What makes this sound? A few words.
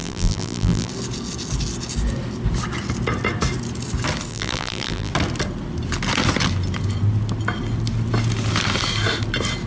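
pepper mill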